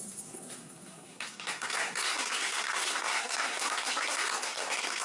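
The last chord of a plucked-string ensemble of guitars and bass ringing out and fading away, then audience applause breaking out about a second in and continuing.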